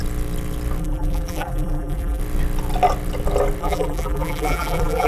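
Blue-coloured water pouring in a thin stream from a glass beaker into a tall glass graduated cylinder, a faint steady trickle, with a faint note rising toward the end as the cylinder fills.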